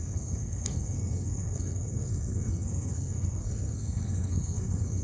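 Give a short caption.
Insects chirring steadily in a high band, over a low steady rumble.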